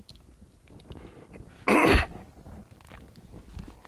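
A man's single short cough about two seconds in, with faint small clicks from handling a small metal archery release before and after.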